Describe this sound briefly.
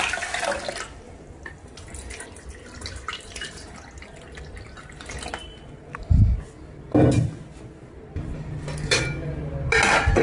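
Stainless-steel pots, lids and plates clinking and knocking against one another and the stovetop, in scattered separate knocks.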